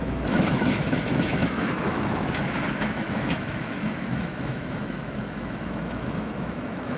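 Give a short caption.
Tatra trams running on street track, with road traffic alongside.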